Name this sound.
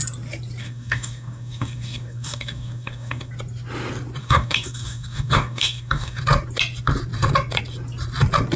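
woodworking hand tool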